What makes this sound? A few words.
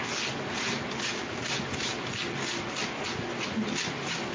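spoon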